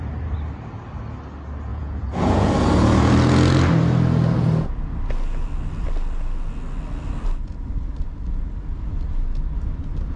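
Road traffic on a seafront road: a steady low rumble, with one loud vehicle passing about two seconds in for a couple of seconds, then a fainter hiss of passing traffic.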